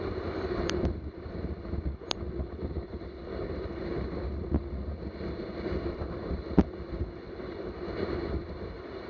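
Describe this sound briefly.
Steady scraping hiss of being towed over snow behind a pair of running dogs, with wind buffeting the microphone. A few sharp clicks are scattered irregularly through it.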